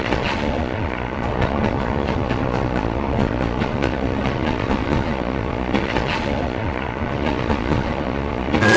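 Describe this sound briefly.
Subway train running, heard from inside the car: a steady rumble with scattered clacks of the wheels over rail joints.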